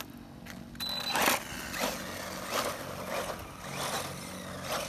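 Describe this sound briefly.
Electric motors of RC trucks, one an HSP Wolverine 4WD fitted with a Hobbywing 4000kv brushless motor, whining up and down in pitch as the trucks speed up and slow. Their tyres hiss and scrabble on gritty asphalt in several loud bursts.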